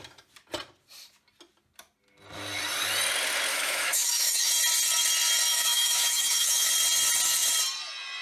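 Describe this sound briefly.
Evolution multi-material mitre saw running in four loud bursts, its blade cutting into a steel front wheel hub, with the motor whine dropping briefly between cuts. A few light handling knocks come just before the first cut.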